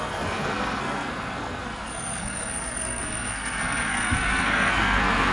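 Fire engine and fire-brigade van driving past on the road: engine and tyre noise that grows louder towards the end as the van comes close.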